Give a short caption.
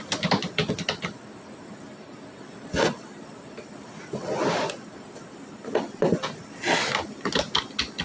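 Computer keyboard typing in several short bursts of clicks, with pauses and a couple of soft noises in between.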